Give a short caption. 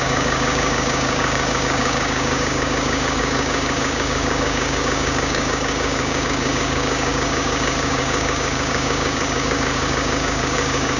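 1.6 HDi four-cylinder common-rail turbodiesel idling steadily while a cleaning liquid is fed into its air intake from an upturned bottle, to clean the injection system.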